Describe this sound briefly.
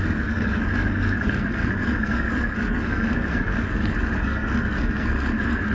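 Big-tire drag car's twin-carburetor race engine idling loud and steady, heard from right above the engine.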